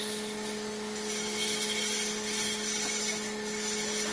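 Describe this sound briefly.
Electric wood lathe's motor humming steadily.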